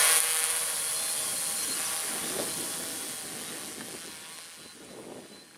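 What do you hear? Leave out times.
Blade Chroma quadcopter's propellers spinning up and lifting it off the grass: a buzzing motor-and-prop whine whose pitch wavers as it climbs and hovers.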